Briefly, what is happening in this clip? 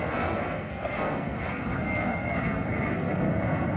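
A 1988 BAe 125-800A business jet's two Garrett TFE731 turbofan engines on a takeoff run.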